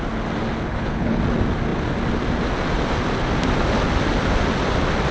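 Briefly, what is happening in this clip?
Wind rushing hard over a camera microphone mounted on a small electric RC biplane in flight, with a steady low hum from its electric motor and propeller underneath.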